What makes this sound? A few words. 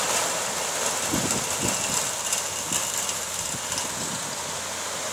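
gravel pouring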